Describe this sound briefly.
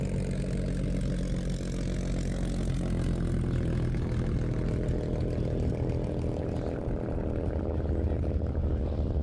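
Piston engine of a WW2-era propeller aircraft running steadily.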